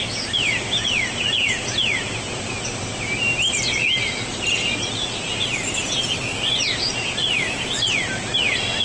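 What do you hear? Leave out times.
Dawn chorus: many birds singing at once before sunrise, a dense, continuous run of quick, high, downward-sweeping chirps and trills.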